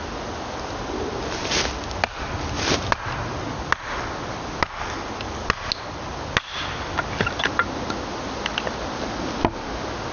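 An axe striking and splitting firewood set on a chopping stump: about eight sharp wooden strikes roughly once a second, with a few lighter knocks between them.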